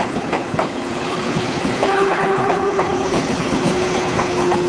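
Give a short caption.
Coaches of an E1000 push-pull Tze-Chiang express rolling past, its wheels clicking over rail joints in a steady rumble as the train slows to stop.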